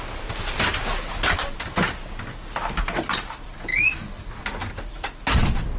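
A door being opened and shut: a few clicks and knocks of the handle and latch, a short squeak about three and a half seconds in, then the door closing with a dull thump nearly five and a half seconds in.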